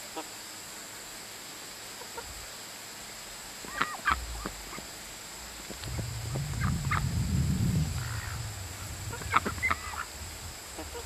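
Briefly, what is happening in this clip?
A backyard flock of chickens and other poultry calling now and then: scattered short clucks and squawks.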